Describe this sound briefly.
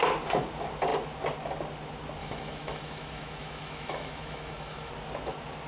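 Hammer blows driving fasteners into the plywood of a rabbit nesting box.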